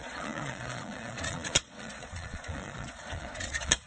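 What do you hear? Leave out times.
Economy 5 hp single-cylinder hit-and-miss engine running, a sharp bang each time it fires and the engine coasting between fires.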